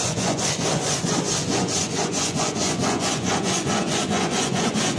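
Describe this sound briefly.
Hand saw cutting through gypsum board in quick back-and-forth strokes.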